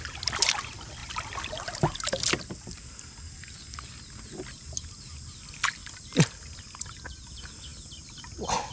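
Hands sloshing and splashing shallow water in a woven bamboo basket while scooping up goldfish, with several short, sharper splashes scattered through.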